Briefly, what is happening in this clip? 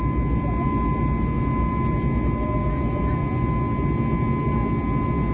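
Jet airliner cabin noise in flight: a loud, steady rush of engines and airflow, with a constant high whine above it.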